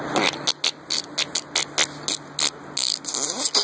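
A man making a string of short, irregular spluttering and clicking mouth noises, imitating the squirting sound of a dog with diarrhoea in its cage.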